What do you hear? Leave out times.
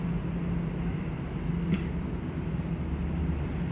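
Sofia trolleybus heard from inside its cabin while moving, with a steady low hum under the road noise.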